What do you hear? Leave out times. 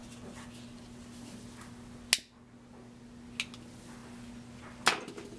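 A handheld lighter struck to light a survival candle, with a candle and lighter handled on a wooden bench: a handful of sharp clicks and taps, two of them louder than the rest. A steady low hum runs underneath.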